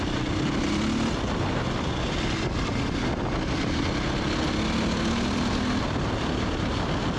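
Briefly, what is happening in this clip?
Enduro dirt bike engine running as it is ridden, its revs rising and falling with the throttle.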